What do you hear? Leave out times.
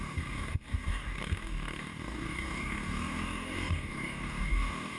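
Onboard dirt bike engine revving up and down while riding a rough trail, with a few sharp knocks from the bike jolting over bumps.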